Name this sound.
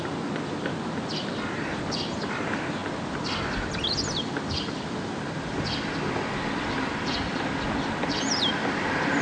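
swallow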